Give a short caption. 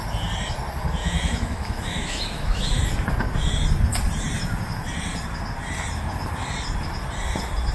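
Forest ambience.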